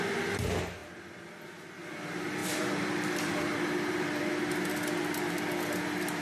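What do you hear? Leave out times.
Steady machine hum holding a few even tones.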